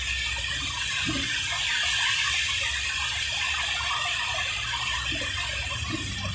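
Steady hiss of tyres on a rain-soaked road with water spray, over a low road rumble, heard from inside a moving vehicle.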